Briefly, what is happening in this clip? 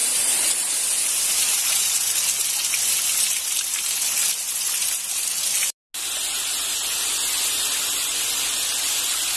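Steady rush of flowing water, a stream or small waterfall, heard across several clips joined by abrupt cuts with brief gaps.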